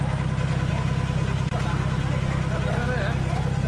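A motor vehicle engine idling close by, a steady low pulsing with a fast even beat. Faint voices of people talking sit behind it.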